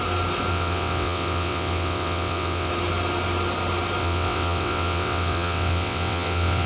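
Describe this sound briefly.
Motors and propellers of an RC Short Solent flying-boat model, heard from a camera on the model.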